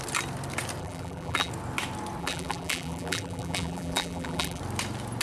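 Steel masonry trowel chipping and scraping old mortar off a concrete block: a run of sharp, irregular knocks and scrapes, about two to four a second, as the old mortar comes away easily.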